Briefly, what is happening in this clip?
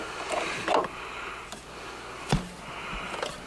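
Irregular metallic clicks, taps and light rubbing as pliers and fingers work a parking brake cable and its retaining clip into the lever bracket.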